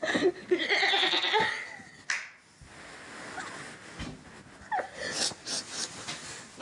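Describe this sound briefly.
A young woman's goofy vocal noises and laughter in short bursts.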